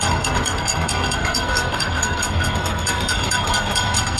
Against Bolsonaro, people bang pans and scream at the windows of their apartments at night in downtown Belo Horizonte, in JK Building.
2nd Day of protests in face of the crisis triggered by the Brazilian president after his actions when COVID-19 started to spread throughout the country.
Recorded on a Zoom H5 Recorder